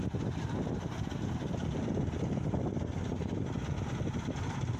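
Caterpillar wheel loader's diesel engine running steadily.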